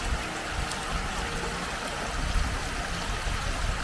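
Small stream trickling and splashing over stones, a steady rushing hiss with a low, uneven rumble underneath.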